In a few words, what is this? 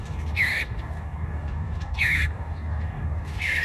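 bluebird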